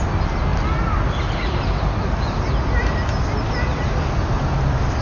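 Outdoor park ambience: a steady low rumble with a few faint, short bird chirps, one about a second in and a couple around three seconds in.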